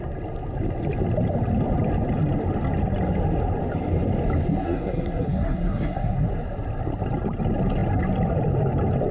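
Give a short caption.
Scuba diver breathing through a regulator underwater.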